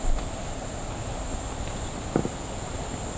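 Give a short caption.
Steady high-pitched drone of summer insects over a broad outdoor hiss.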